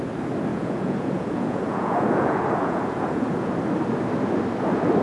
Dogfighting Jets
Three jets jockey for position over a small town
aviation, dogfight, flight, jet, plane